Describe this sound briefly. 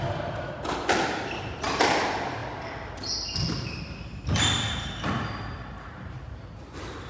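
Squash rally: the ball is struck by the rackets and smacks off the walls.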